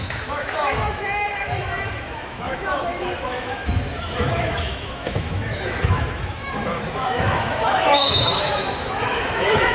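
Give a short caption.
Indoor basketball game on a hardwood court: the ball bouncing as players dribble, a few short high sneaker squeaks, and players' voices and calls, all echoing in a large gym.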